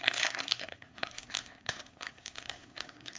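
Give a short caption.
Foil wrapper of a Pokémon trading card booster pack crinkling in several bursts as it is handled and torn open.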